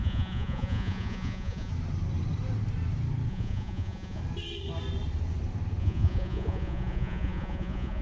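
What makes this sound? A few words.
ambient noise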